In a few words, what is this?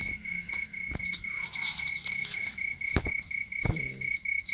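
kitten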